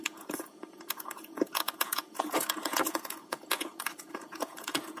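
Irregular small clicks and scrapes of a tool prying at a glued-in pressed eyeshadow pan in a plastic palette, loudest a little past the middle. The pan stays stuck in its glue.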